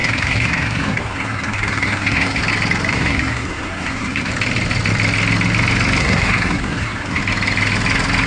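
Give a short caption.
Small vintage tractor engine running steadily while the tractor tows a trailer.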